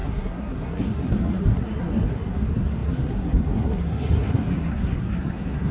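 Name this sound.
outdoor ambience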